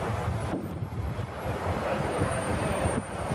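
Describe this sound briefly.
Low, steady rumble of city street traffic, with no distinct single event standing out.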